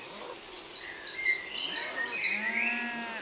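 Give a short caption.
Cattle mooing in short calls now and then, over songbirds singing and chirping.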